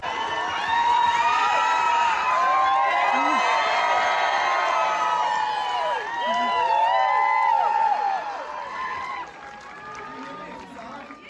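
Audience in a cinema cheering and screaming with many voices at once, welcoming someone walking in; the cheers die down about nine seconds in.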